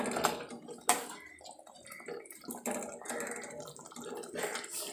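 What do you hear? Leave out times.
Steel ladle scraping and clinking against a metal cooking pot as thick masala paste is stirred and fried in oil.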